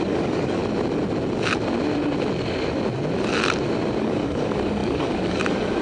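Kawasaki Ultra LX jet ski's four-stroke engine running at speed under a steady rush of water, its pitch wavering slightly. Three sharp slaps as the hull crosses the chop, about two seconds apart.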